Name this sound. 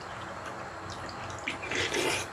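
utensils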